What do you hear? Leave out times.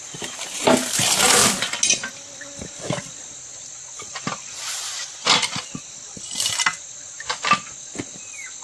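Hard knocks and clatter of handwork.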